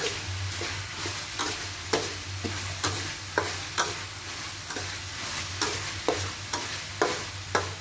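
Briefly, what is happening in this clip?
Chopped meat frying in a steel wok with a steady sizzle, while a metal spatula scrapes and clinks against the pan in quick strokes.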